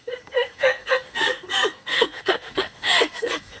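A woman laughing in a run of short breathy bursts, about three a second.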